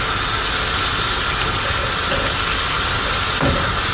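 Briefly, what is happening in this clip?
Ripe plantain pieces deep-frying in vegetable oil, a steady bubbling sizzle as they turn golden, with a few short clicks.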